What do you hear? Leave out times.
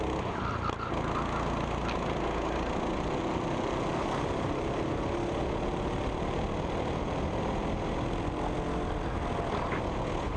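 Racing go-kart engine heard onboard at full race pace. Its pitch climbs slowly along the straights and falls away several times as the kart slows for corners.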